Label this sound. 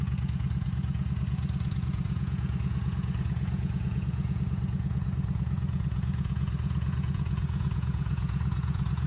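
motorcycle engine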